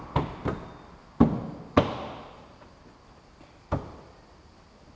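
Hand-fitted plastic boot trim of a Nissan Qashqai being knocked into its clips: five sharp knocks at uneven spacing over the first four seconds, the third and fourth the loudest.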